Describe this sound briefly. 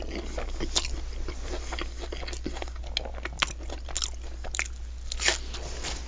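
Close-miked crunchy biting and chewing of a crisp fried hash brown, with many sharp crunches.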